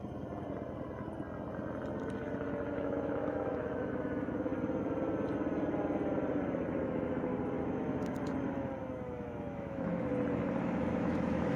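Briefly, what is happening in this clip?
Hollywood VFD Engine 72's fire engine siren wailing as it approaches.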